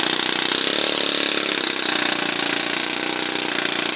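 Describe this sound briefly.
A machine running steadily.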